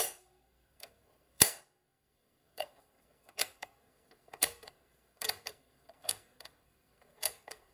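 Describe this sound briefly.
Sharp clicks from the push-buttons of a 1970s Waco blackjack slot-machine novelty lighter, pressed one at a time to turn up the playing cards in its windows.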